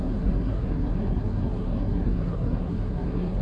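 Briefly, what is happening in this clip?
Steady low rumble of cabin noise inside an Airbus A380 at cruise: engine and airflow noise heard from a passenger seat.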